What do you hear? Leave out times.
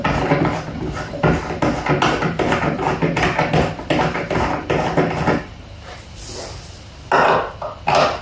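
3D-printed plastic feet being screwed by hand onto threaded bolts in a dart machine's wooden side panel: a run of rapid scraping, clicking thread noise.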